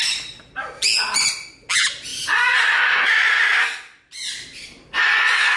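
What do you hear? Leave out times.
Parrots squawking: harsh, loud calls repeated one after another, with short pauses between them.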